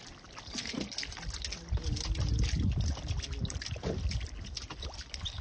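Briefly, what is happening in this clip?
Scattered knocks and clicks of fishing line and gear being handled in a small wooden boat, with water lapping at the hull.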